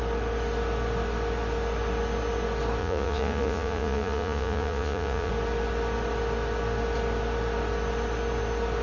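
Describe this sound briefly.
A steady electrical hum: one mid-pitched tone with fainter overtones over a low drone, unchanging throughout.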